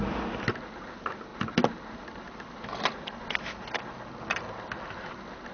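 Handling noise: a clock's metal winding key and wooden case being handled, giving irregular light clicks and taps, with a low thump of microphone handling shortly after the start.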